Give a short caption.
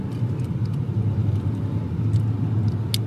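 Low, steady outdoor rumble with a few faint, sparse clicks as the RC truck's wires and plastic parts are handled.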